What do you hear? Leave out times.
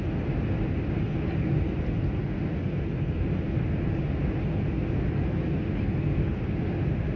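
Steady low rumble of an airliner's engines and rushing airflow heard inside the passenger cabin, even and unchanging throughout.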